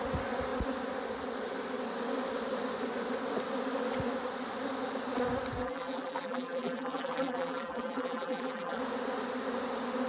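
Honey bees from a freshly opened hive, disturbed by frames being shaken, buzzing in a dense cloud: a loud, steady hum with a low tone and a higher one above it. The colony is unusually excitable and flying high.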